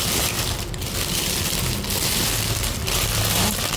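Plastic mailer bag crinkling and rustling as it is handled.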